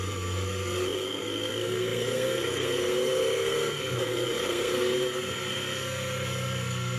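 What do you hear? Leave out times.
Motorcycle engine running on the move, its pitch climbing as it pulls and dropping back at gear changes several times.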